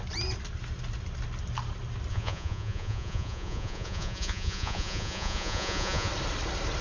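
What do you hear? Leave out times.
Pickup truck running as it backs a bass boat on its trailer down a boat launch ramp.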